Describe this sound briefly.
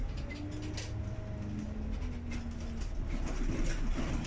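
Scania N94UB Omnicity bus heard from inside near the front.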